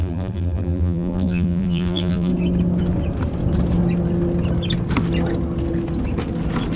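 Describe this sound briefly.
Wind rumbling on the glider-mounted camera's microphone, with scattered small clicks and crunches of footsteps on dry dirt as the hang glider is walked toward launch.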